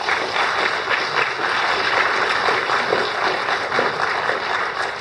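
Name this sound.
applause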